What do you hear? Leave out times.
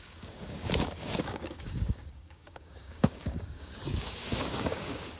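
Plastic trash bags rustling and crinkling as they are pushed aside and handled, with cardboard shifting among them.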